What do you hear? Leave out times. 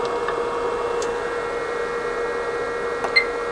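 Steady electrical hum with a faint even tone, typical of bench test equipment, broken by a few light clicks and taps.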